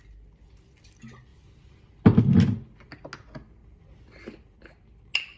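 Kitchen containers and utensils handled at the stove while seasoning a pan. A loud clattering knock comes a little over one and a half seconds in, followed by a quick run of small clicks, and a sharp clink that rings briefly near the end.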